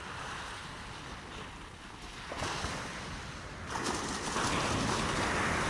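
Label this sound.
ocean waves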